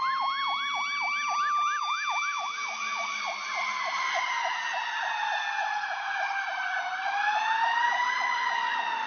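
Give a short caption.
Fire truck sirens wailing, rising and falling in long sweeps.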